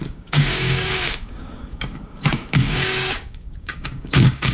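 Cordless impact driver running in three short bursts, backing the screws out of the side cover of an 80cc two-stroke motorized-bicycle engine, with light clicks of handling in between.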